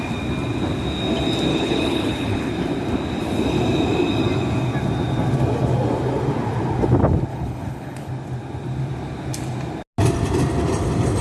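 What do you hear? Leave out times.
A city tram passing close by: steady rolling noise from the steel wheels on the rails.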